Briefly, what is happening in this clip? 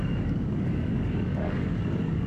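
Steady low rumble of wind buffeting the microphone, mixed with engine and road noise, as heard riding a Honda LEAD125 scooter.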